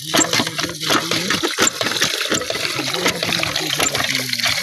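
Tap water pouring from a pipe into a steel bowl of rice and splashing, as the rice is rinsed.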